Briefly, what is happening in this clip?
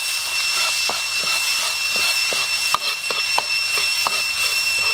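A steel ladle stirs curry paste frying in oil in a steel wok: a steady sizzle with frequent short scrapes and taps of metal on metal.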